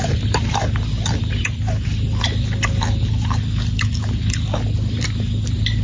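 Close-up chewing of crisp sour tamarind pods, with irregular crunchy crackles over a steady low hum.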